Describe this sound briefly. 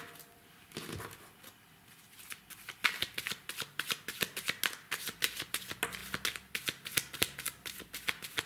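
Tarot cards being shuffled by hand.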